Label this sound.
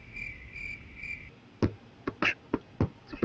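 cricket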